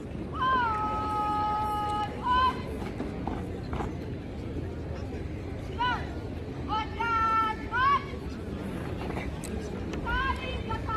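A girl's voice shouting drill commands: a long drawn-out held call about half a second in, ending in a short sharp word, then more short rising commands in quick groups later on.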